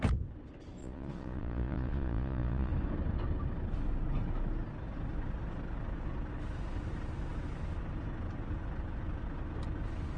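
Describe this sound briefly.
Heavy lorry running steadily with continuous engine and road noise.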